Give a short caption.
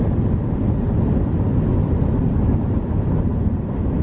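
Steady low road noise of a car cruising at highway speed, heard from inside the cabin.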